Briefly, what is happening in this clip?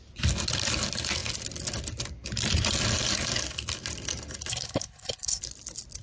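Hundreds of small magnetic ferrite pebbles clicking and rattling against one another and against a metal tin as they are handled and poured, in waves with short pauses.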